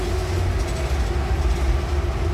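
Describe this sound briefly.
A motor vehicle running.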